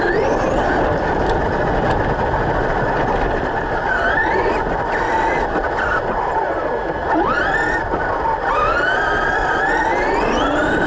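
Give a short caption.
Electric RC monster truck motors whining up in pitch again and again as the trucks accelerate, over a loud rushing noise.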